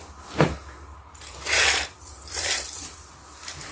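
Soft rustling and swishing of a down sleeping bag's nylon shell being handled and smoothed flat, in a few short strokes. There is one sharp click about half a second in.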